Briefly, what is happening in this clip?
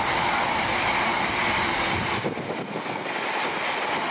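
A Class 66 diesel freight locomotive, with its two-stroke V12 engine running, passes at speed without stopping.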